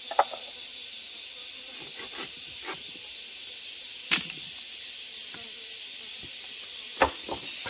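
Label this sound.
insects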